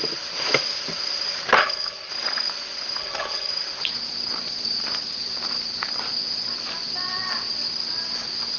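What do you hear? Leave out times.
Crickets trilling steadily at night, one continuous high note. A few sharp knocks and clicks stand out over it.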